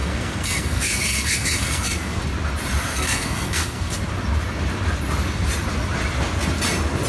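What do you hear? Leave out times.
Freight cars — tank cars and covered hoppers — rolling slowly past on steel rails with a steady low rumble and clacking wheels.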